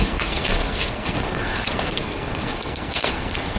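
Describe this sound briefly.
Dried glue being peeled and picked off plastic wrap stretched over a shelf: a few short stretches of scratchy rustling and tearing, with several sharp clicks.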